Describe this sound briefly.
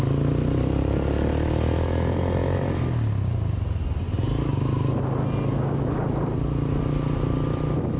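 Motorcycle engine running under way as the bike rides along a road, its pitch shifting as it accelerates and changes gear.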